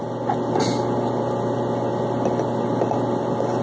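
Steady low electrical hum, with a few faint clicks and one sharper tick near the end.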